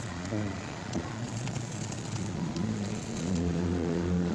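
Single coil in a rebuildable tank atomizer firing at 20 watts, e-liquid in the cotton wick sizzling and crackling as it vaporizes, with one sharp click about half a second in. A faint low hum rises near the end.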